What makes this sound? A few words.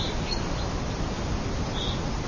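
rain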